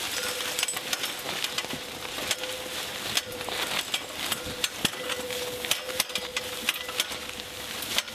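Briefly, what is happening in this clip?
Steady rustling and crackling of footsteps swishing through tall grass and brush, with many small clicks and knocks from a metal ladder stand being carried along.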